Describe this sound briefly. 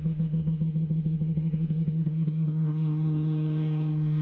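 Modified Ford diesel pulling tractors at full throttle, dragging a weight sled, with a steady high-revving engine note.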